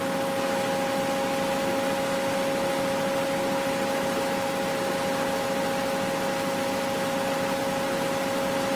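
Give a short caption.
Twin-spindle abaca decorticating machine running steadily, a constant mechanical hum with two steady tones over a broad rushing noise, as abaca stalks are pulled through its spinning spindles to strip out the fiber.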